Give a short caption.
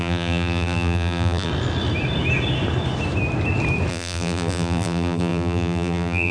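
Several woodland songbirds singing on and off, with short repeated phrases and a few trills.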